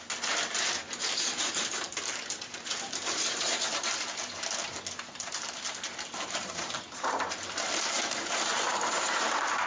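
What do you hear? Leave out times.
A plastic hardware bag being handled, crinkling, with loose pan-head screws clinking inside it; scattered clicks and rustles.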